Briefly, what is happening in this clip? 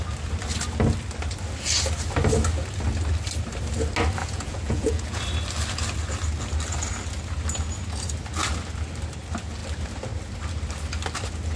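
Scattered clicks and knocks of a screwdriver and hand tools working on a wall-mounted electrical switchboard, over a steady low rumble.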